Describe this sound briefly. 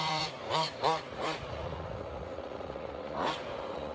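Small two-stroke petrol engine of an FG 2WD radio-controlled monster truck running.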